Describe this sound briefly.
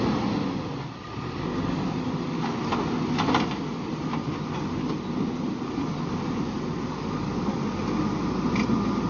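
JCB backhoe loader's diesel engine running under load as the machine drives through floodwater, its revs rising and falling.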